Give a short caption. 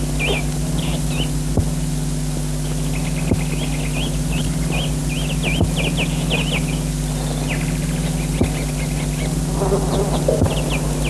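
A steady electrical hum on an old film soundtrack, with clusters of short high chirps like small birds.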